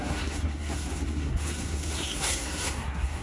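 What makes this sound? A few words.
grass rustle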